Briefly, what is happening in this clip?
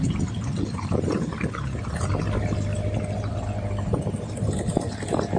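A small motorboat's engine running steadily with water splashing and sloshing against the hull.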